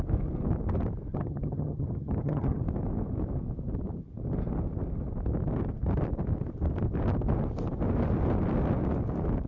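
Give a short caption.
Wind buffeting the microphone: a rough, gusting rumble strongest at the low end.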